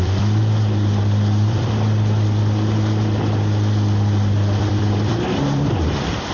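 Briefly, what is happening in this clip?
Jet ski engine running steadily at speed.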